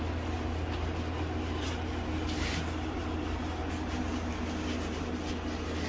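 Two-week-old Labrador puppies nursing, with faint soft sucking clicks now and then over a steady low hum.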